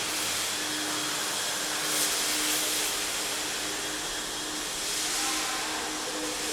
Heavy sound of the cleanning a hallway at Convento de Cristo in Tomar, also voices and resonation of the space. Recorded with a pair of Primo 172 capsules in AB stereo configuration onto a SD mixpre6.
Tomar, Portugal, 20 October 2017